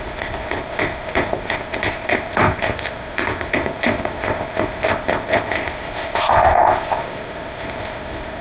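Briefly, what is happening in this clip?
Small plastic and metal parts of a disassembled impact driver clicking and tapping as they are handled.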